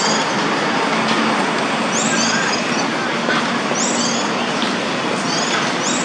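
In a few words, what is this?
animal call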